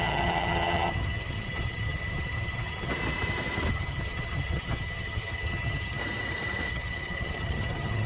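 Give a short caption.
Steady engine drone heard from inside an aircraft's cabin.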